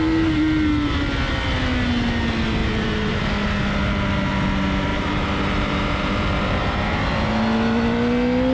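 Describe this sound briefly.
Sport motorcycle engine heard from onboard at track speed over wind rush.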